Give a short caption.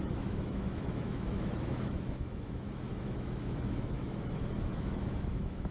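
An engine running steadily, with heavy wind noise on the microphone.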